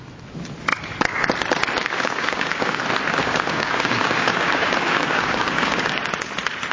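Audience applause: after about a second of quiet, many hands start clapping and keep up a dense, steady clapping.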